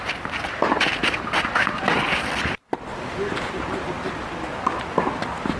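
Tennis balls struck by rackets in a rally on a clay court: a few sharp pops, the loudest a little over one and a half seconds in, with footsteps scuffing on the clay between them.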